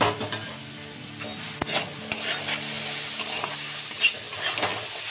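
Metal spatula stirring and scraping chopped tomatoes and fried soya chunks around a kadai, with the oil sizzling underneath. Several sharp scrapes and knocks of the spatula against the pan stand out over the steady sizzle.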